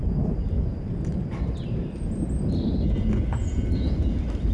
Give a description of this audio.
Donnergrollen, kurzer Hagelschauer, Gebimmel von Kuhglocken, das Gewitter zieht ab. Kein Regen.